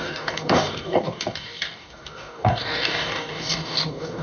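A handful of faint, light clicks and knocks from a plastic mini chopper bowl and its lid being handled, the loudest a little past halfway.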